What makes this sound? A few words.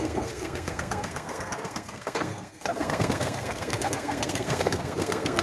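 pigeon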